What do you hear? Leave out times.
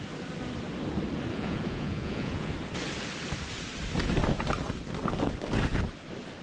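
Split firewood pieces knocking against each other in a run of sharp separate clacks as they are stacked into a small fire, over a steady noise of surf and wind.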